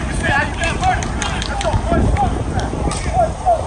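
Indistinct voices of players and coaches calling out across a football practice field, with wind rumbling on the microphone and a few light knocks.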